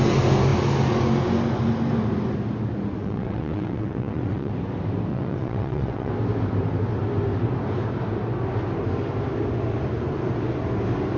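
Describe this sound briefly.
A field of dirt-track race cars running laps, their engines a steady, continuous drone.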